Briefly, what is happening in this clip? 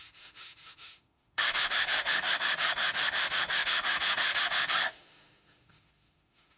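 Steel parts of a Stanley Bailey No. 4 hand plane being rubbed back and forth on a coarse diamond sharpening plate to flatten and clean them.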